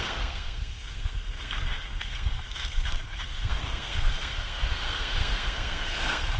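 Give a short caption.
Small waves washing up onto the sand at the water's edge, their hiss swelling and fading, with wind buffeting the microphone throughout.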